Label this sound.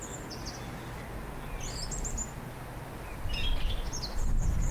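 birds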